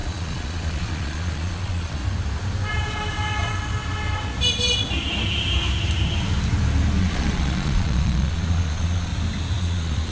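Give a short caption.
A steady low hum.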